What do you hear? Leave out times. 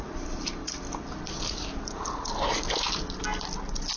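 Close-miked eating: repeated bites into food and chewing, heard as many short sharp clicks.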